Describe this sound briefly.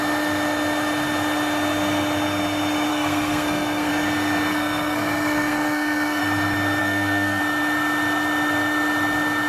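CNC router engraving a line drawing into a wooden board: the high-speed spindle runs with a steady whine over the hiss of the bit cutting.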